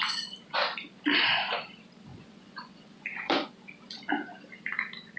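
Cooked lobster tail being pulled apart by hand, with chewing: a string of short, wet squishing crackles of shell and meat, with one sharp crack about three and a half seconds in.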